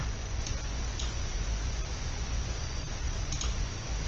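A few light computer-mouse clicks, spaced irregularly, over a steady low background hum.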